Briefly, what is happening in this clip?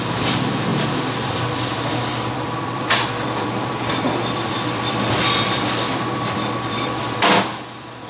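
Steady hiss and hum of a welding booth, broken by a few sharp knocks of metal being handled at the work stand.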